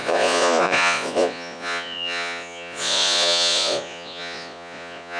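A short falling-pitched vocal cry, then a few sharp clicks, then about a second of scratchy hiss about three seconds in as a Tipp-Ex correction-tape mouse is run across printed words to white them out.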